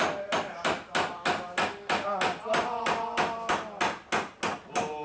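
Hammer driving nails into a wooden timber frame, in steady strokes of about three a second.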